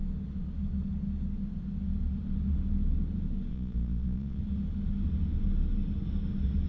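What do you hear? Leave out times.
Transall C-160 military transport's two Rolls-Royce Tyne turboprops on a low flyover: a distant rumble grows louder as the aircraft approaches.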